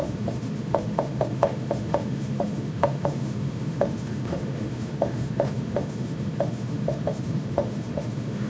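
Dry-erase marker writing on a whiteboard: a string of short, sharp marker strokes, about two or three a second, as letters are drawn out. Near the end there is one brief, louder sound.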